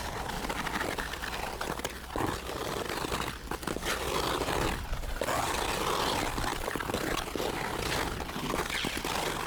Olsztyn, Polska - Ice skating (1)
Ice skating with lavalier mics inside gloves. Zoom H4n.